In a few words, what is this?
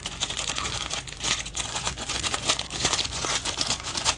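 plastic packet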